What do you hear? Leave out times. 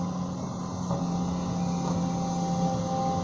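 Caterpillar hydraulic excavator's diesel engine running steadily.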